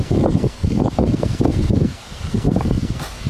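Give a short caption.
Wind gusting across the microphone, an uneven low rumble that swells and drops.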